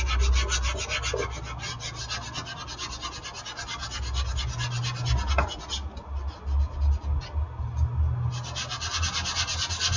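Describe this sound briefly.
Fine-grit sandpaper rubbed by hand over dried wall spackle on a foam model-airplane wing, a rasping hiss in several spells of back-and-forth strokes with brief pauses, smoothing the filler over a repair.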